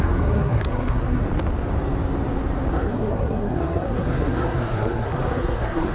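Steady wind rush and road noise on the rider's microphone while a Yamaha motorcycle runs at road speed, with the engine note faint beneath it.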